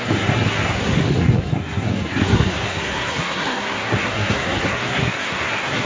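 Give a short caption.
Heavy tropical downpour with strong gusting wind, the gusts buffeting the microphone as low rumbles.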